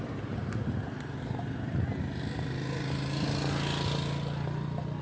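Road traffic: a vehicle engine running with a steady hum, and a whoosh that swells and fades about three to four seconds in, like a vehicle passing.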